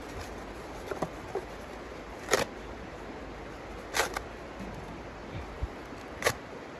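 Scattered sharp clicks or knocks over a steady low hiss: a few faint ones early, then three louder ones, about two, four and six seconds in.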